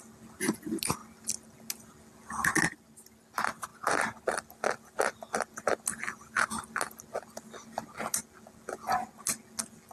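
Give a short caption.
Close-up crunchy chewing of a brittle white bar.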